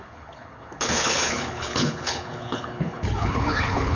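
Children's voices at a table, with a few light clinks of spoons against cereal bowls. About three seconds in, a steady low outdoor rumble begins, typical of wind on the microphone.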